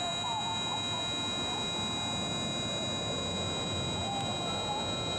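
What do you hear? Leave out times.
Electric commuter train standing at the platform, its onboard electrical equipment giving a steady high whine of several pitches at once over a low, even rumble.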